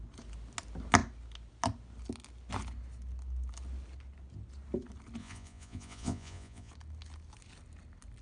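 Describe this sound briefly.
Sticky slime being stretched, pulled apart and kneaded by hand into Play-Doh, giving irregular wet clicks, pops and tearing crackles.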